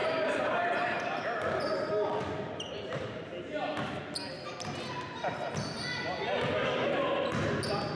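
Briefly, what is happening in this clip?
Basketball being dribbled on a hardwood gym floor, with sneaker squeaks and indistinct shouts from players, all echoing in a large gym.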